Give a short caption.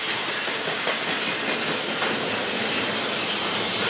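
Double-stack intermodal freight cars rolling past with a steady rumble and clatter of steel wheels on rail. High-pitched wheel squeal rises and fades over it.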